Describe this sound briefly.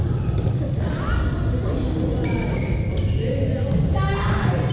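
Indoor pickleball rally: paddles knocking the plastic ball back and forth, with sneakers squeaking on the hardwood gym floor, in a large reverberant hall.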